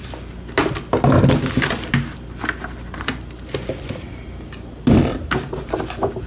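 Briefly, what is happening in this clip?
Kitchen handling sounds around a disposable aluminum foil pan.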